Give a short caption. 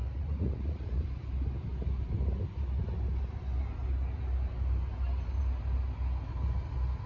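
Low, steady rumble of car engines in street traffic.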